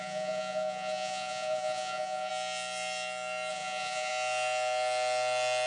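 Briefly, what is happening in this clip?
Federal Sign & Signal Thunderbolt 1000T civil-defense siren sounding its steady alert.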